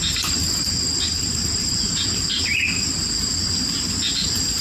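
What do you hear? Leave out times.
A steady, high-pitched chorus of crickets or similar insects.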